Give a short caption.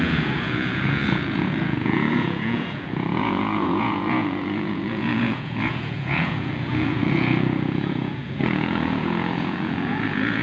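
Motocross dirt bike engines running and revving on the track, their pitch rising and falling with the throttle as the bikes ride past.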